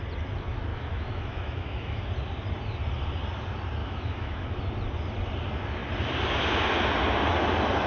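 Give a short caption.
Jet airliner engines running as a steady rumble.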